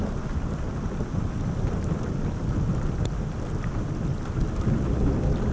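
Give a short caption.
Thunderstorm: steady rain and wind noise.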